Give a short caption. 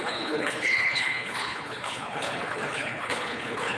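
Table tennis rally: the ball clicks off the paddles and bounces on the table again and again at an irregular pace, with short high pings between the sharper knocks. Voices carry in the background.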